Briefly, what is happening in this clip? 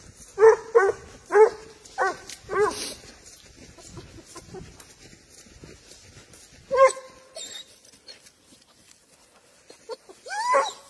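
Spanish hound (sabueso español) giving tongue while tracking a wild boar trail on a lead.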